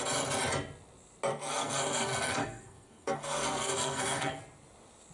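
Hand file sharpening the steel edge of a shovel blade: three long file strokes of about a second each, with short pauses between them.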